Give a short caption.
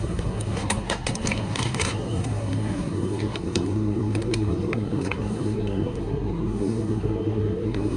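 Steady low hum of supermarket refrigerated display shelving, with scattered clicks and light rattles from a shopping trolley and a plastic pack of sliced meat being handled.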